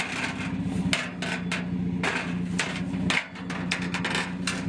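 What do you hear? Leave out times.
Straight-piped Mazda Miata's four-cylinder engine idling steadily.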